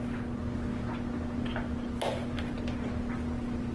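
Steady low hum of room background noise, with one sharp click about halfway through.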